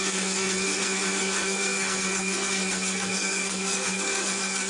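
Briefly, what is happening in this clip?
Electric mixer grinder with a steel jar grinding garlic, onion, ginger and red chilli into a wet paste.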